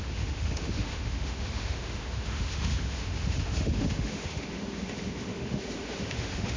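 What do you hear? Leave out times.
Wind buffeting the microphone aboard a moving boat: an uneven, gusting low rumble with the boat's running noise and water beneath it.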